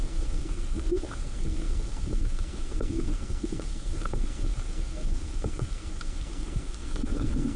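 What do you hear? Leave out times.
Muffled underwater sound picked up through a waterproof camera housing: low rumbling water movement scattered with many small clicks and knocks.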